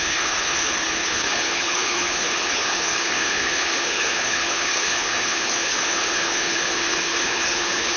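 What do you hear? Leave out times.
Handheld hair dryer running steadily, blowing on hair being brushed out with a paddle brush.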